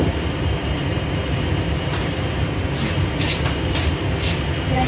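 Kitchen range hood fan running with a steady low hum, with a few light clinks of dishware in the second half.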